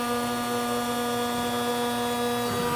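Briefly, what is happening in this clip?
Small CNC mill's router spindle running with an end mill clearing HDPE plastic: a steady, even hum-whine.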